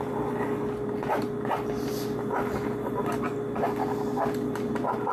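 Plastic stylus scratching across the screen of a child's magnetic drawing board in short, irregular strokes, a few scrapes a second at times, over a faint steady hum.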